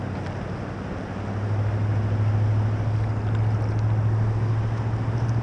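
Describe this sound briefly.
Steady low rumble and rush of wind buffeting the microphone outdoors.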